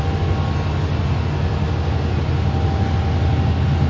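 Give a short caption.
Steady low hum of commercial kitchen ventilation and refrigeration machinery.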